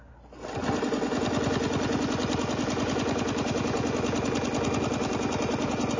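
Domestic sewing machine starting up about half a second in and then stitching steadily at speed, the needle running in a fast, even rhythm as a straight line of ruler-work quilting is sewn.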